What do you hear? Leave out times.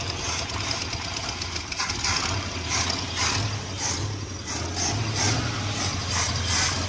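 Carbureted engine of an old squarebody Chevy Blazer running on its own just after being revived from a scrap yard, its level rising and falling a little; it doesn't sound terrible.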